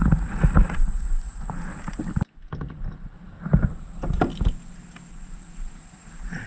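Handling noises in a plastic kayak as a caught fish is unhooked: a run of irregular thumps and knocks, the loudest about half a second in and several more close together around the middle.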